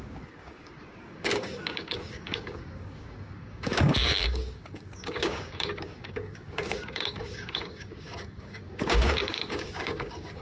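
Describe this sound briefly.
1969 generator Shovelhead Harley-Davidson V-twin being kick-started: several kicks turn it over with a mechanical clatter without it catching.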